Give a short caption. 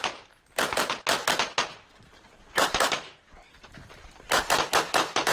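Rapid pistol fire from competition pistols in a practical-shooting stage run.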